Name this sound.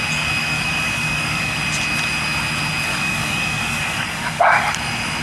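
dog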